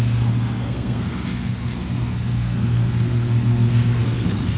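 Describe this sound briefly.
Light single-engine propeller plane's engine running at low power as it lands on a dirt airstrip: a steady low drone.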